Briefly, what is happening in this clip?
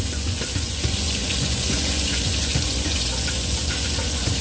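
Battered catfish fillets frying in hot oil in a stainless steel pan: a steady sizzle, with a low hum underneath.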